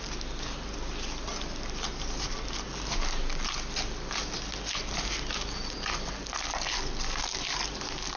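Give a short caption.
Sticky bread dough being squeezed, stretched and folded by hand in a glass bowl as butter is worked in and the dough comes together into a ball. It gives irregular soft sticky crackles and tearing.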